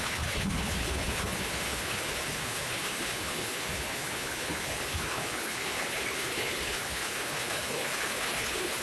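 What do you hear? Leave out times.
Heavy rain falling on the pond water, a steady hiss throughout.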